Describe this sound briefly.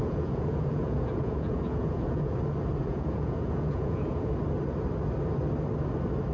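Steady cabin noise inside a Boeing 717-200 on approach: the even drone of its rear-mounted Rolls-Royce BR715 turbofans and rushing airflow, heard from a window seat beside the engine, with a faint steady whine over the deep rumble.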